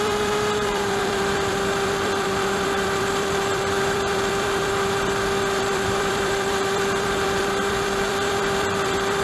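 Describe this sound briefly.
Electric motor and propeller of an AXN Floater-Jet RC plane, heard from its onboard camera: a steady, even-pitched hum over a light hiss.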